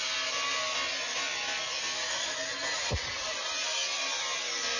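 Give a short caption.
Handheld electric angle grinder with a cut-off disc cutting through steel: a steady, high-pitched grinding hiss.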